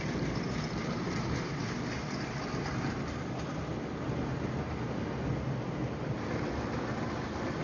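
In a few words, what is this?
model train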